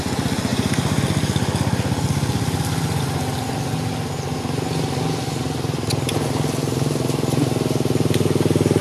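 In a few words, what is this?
vehicle engine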